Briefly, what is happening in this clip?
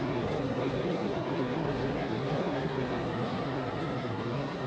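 Car cabin noise at highway speed: a steady rush of road and engine noise.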